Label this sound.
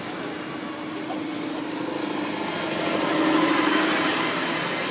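tractor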